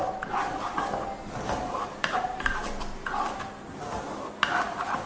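Wooden spatula stirring a thick cream sauce in a nonstick pan: irregular scraping strokes against the pan, with a short lull a little past the middle.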